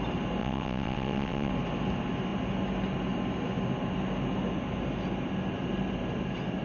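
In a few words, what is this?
train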